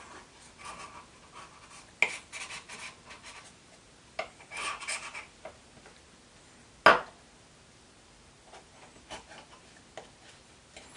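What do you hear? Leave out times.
X-Acto knife slicing along the sides of gouged bassoon cane clamped in a shaper, a series of short, soft scratching cuts. A few sharp clicks stand out among them.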